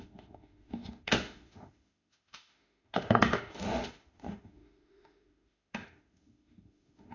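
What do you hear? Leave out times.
Irregular metal clicks, snaps and scrapes as spot-welded nickel connector strips are pried and torn off the 18650 cells of a DeWalt Flexvolt battery pack with pliers and a thin metal tool, against the plastic cell holder.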